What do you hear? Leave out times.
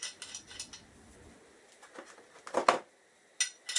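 Metal parts of a valve spring compressor kit being handled and fitted together: runs of quick metallic clicks and clinks, broken by a few sharper knocks.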